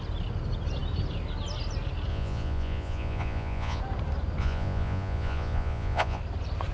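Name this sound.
birds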